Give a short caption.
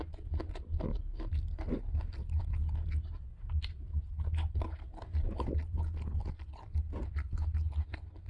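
Close-miked chewing and crunching of food eaten by hand, with sharp crunches of raw long beans and wet mouth clicks coming irregularly throughout.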